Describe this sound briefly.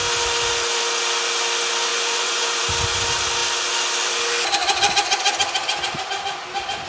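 Metabo die grinder mounted on a lathe, running with a steady whine while its small grinding wheel is dressed with a hand-held stone.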